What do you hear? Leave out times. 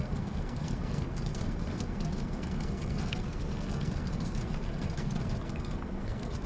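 Steady mechanical din of silk-reeling machinery in a steam-filled mill: a constant low hum under an even rushing noise, scattered with light clicks.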